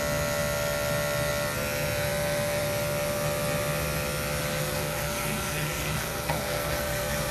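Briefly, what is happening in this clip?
Corded electric pet grooming clippers running steadily with an even buzzing hum while trimming the hair on a puppy's paw pads.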